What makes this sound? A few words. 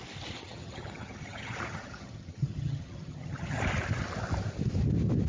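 wind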